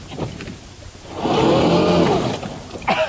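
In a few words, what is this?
golf cart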